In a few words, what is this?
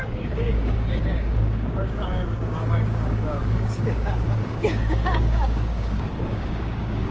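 splash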